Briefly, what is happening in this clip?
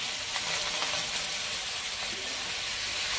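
Freshly washed chicken pieces frying in hot oil in a black wok over a wood fire.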